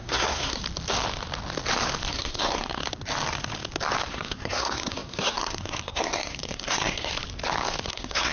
Kinsealy, Ireland - A Peu sobre la Neu Gelada
Walking on frozen snow